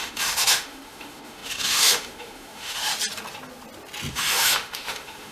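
Leatherman Skeletool's knife blade slicing through a hand-held sheet of paper four times, each cut a short scratchy swish. The edge is sharp and cuts the paper cleanly.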